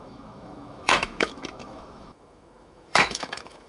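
Axe striking and splitting firewood on a wooden chopping stump, twice, about two seconds apart, each sharp crack followed by a few lighter knocks of the split pieces.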